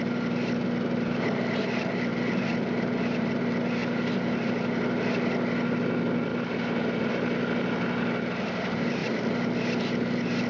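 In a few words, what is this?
machine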